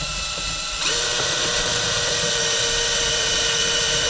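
Cordless drill running at high speed with a steady whine as it bores a hole in the dashboard trim beside the steering column. It speeds up and gets louder about a second in, then holds steady.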